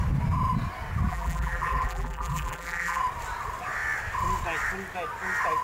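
A bird calling over and over at a steady pace, short calls a little under a second apart. A low rumble is heard in roughly the first half.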